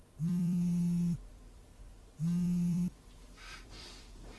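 Mobile phone buzzing on vibrate with an incoming call: two low buzzes about a second long and a second apart, the second cut off sharply partway through as the call is stopped. Faint rustling follows near the end.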